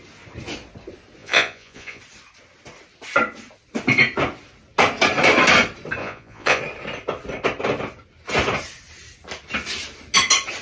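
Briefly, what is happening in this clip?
Heavy metal pipe tools being handled: irregular clanks and rattles of long pipe wrenches and a tripod pipe vise being set up on a pipe, coming in bunches with short quiet gaps between.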